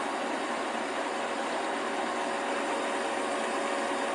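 TV-4 "Shkolnik" metal lathe running, its chuck spinning a steel bar: a steady machine whir with a constant tone.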